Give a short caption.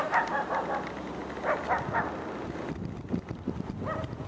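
Dog barking in short runs.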